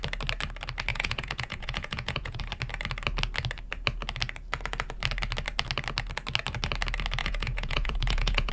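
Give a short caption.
Fast touch-typing on an Aula F87 Pro mechanical keyboard with stock LEOBOG GrayWood V4 linear switches, PBT keycaps and a PC plate, heard through a dynamic microphone.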